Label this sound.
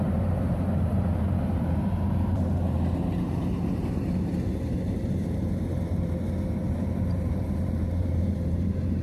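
combine harvester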